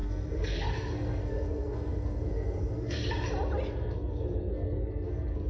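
Steady low rumble with a constant hum from the Slingshot ride's machinery while the capsule waits to launch, broken twice by short, brighter bursts of noise.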